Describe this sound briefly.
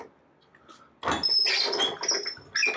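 Hand-cranked slab roller squeaking as it is turned to press a slab of clay.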